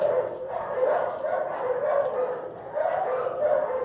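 Shelter dogs barking with no break, about two or three barks a second.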